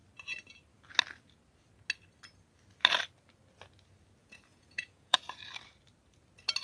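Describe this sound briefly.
Plates, a glass and a fork clinking and tapping now and then as food is served onto a plate.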